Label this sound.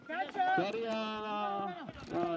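cricket bat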